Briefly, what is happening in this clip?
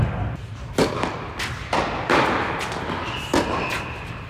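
Tennis rally on an indoor hard court.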